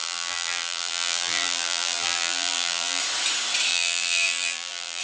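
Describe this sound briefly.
Makita angle grinder with an abrasive cut-off disc cutting through square steel tube.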